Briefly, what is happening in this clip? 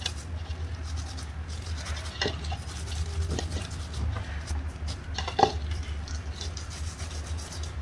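Half a lemon dipped in chilli-powder-and-salt paste being rubbed over the kernels of a charred roasted corn cob: soft rubbing and scraping, with a few light clicks.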